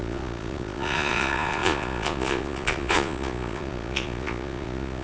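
A VCR being worked by hand: a short mechanical whir about half a second in, then a run of clicks and clunks from the deck and its buttons, over a steady hum.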